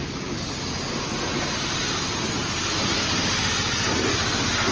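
High-pressure spray from a self-serve car wash wand, a steady hiss of water that grows a little louder.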